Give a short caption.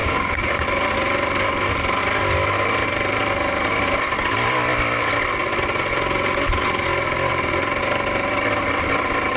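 Dirt bike engine running hard and revving up and down over rough trail, heard from a helmet-mounted camera.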